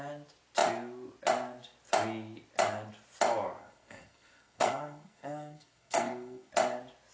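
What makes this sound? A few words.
practice pad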